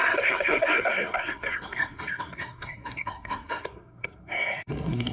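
A person laughing in a quick run of bursts that fades away over about three seconds. About four and a half seconds in, a steady low hum takes over.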